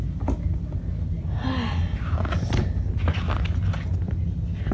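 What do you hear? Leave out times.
Hands handling a DVD case and its paper insert: scattered clicks and light rustling.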